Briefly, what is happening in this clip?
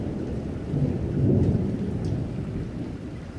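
Thunderstorm.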